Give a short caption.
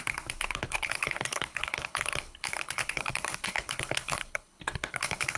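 Fast typing on mechanical keyboards fitted with AKKO keycaps: a continuous clatter of keystrokes on three different boards in turn.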